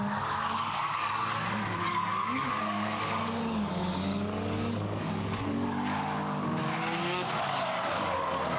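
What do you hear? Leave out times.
Drift cars on track: engines revving hard, pitch rising and falling over and over as the throttle is worked, with tyres squealing through the slides.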